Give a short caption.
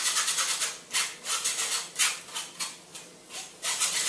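A metal spoon scraping round inside a fine mesh sieve, pressing raspberries through to make a puree.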